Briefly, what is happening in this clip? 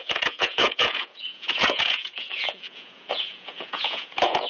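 A dog chewing and gnawing a plastic frisbee, with a dense run of irregular clicks and scrapes as teeth, claws and the disc knock against a wooden deck.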